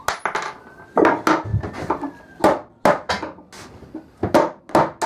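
A nylon-faced mallet knocking against a wooden leg mount to drive it loose from a plywood tabletop: a series of sharp knocks at an uneven pace.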